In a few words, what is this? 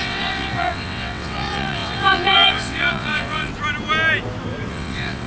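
referee whistle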